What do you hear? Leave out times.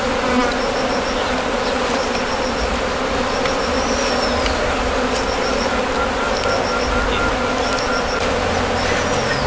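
Honeybees buzzing steadily as a colony is disturbed and handled during transfer from a log hive to a box hive.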